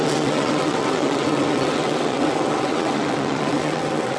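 Steady drone of heavy industrial machinery: a low hum with several steady higher tones over it, swelling a little at first and easing off towards the end.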